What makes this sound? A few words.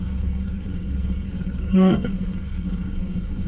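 chirping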